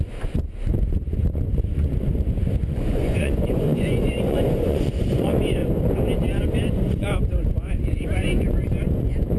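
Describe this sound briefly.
Wind buffeting the microphone and water rushing along the hull of an Express 27 sailboat sailing heeled through choppy water: a loud, steady rush, heaviest in the low end.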